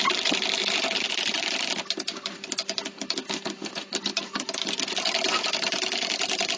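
A metal utensil beats mashed potatoes in a stainless steel pot, a rapid run of clicks and scrapes against the pot's sides. This is the long, steady mixing that works the lumps out of the mash.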